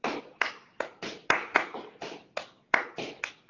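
Hands clapping out a quick rhythmic beat, about four claps a second, as a backing beat for singing.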